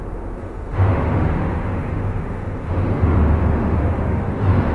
Namur, Belgique - The viaduct
This viaduct is one of the more important road equipment in all Belgium. It's an enormous metallic viaduct on an highway crossing the Mass / Meuse river. All internal structure is hollowed.
This recording is made inside the box girder bridge, as you can walk inside the bridge as in a metallic tunnel. Trucks make enormous explosions. Infrasounds are gigantic and make effects on the human body. It was very hard to record as everything terribly vibrate, but an accomplishment. Flavien Gillié adviced me and thanks to him.
Belgium